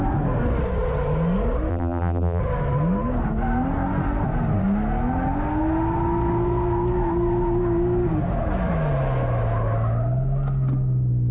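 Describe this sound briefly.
Nissan Skyline R32's straight-six engine revving hard, its pitch rising and falling over and over through a drift run, with tyres squealing, heard from inside the cabin.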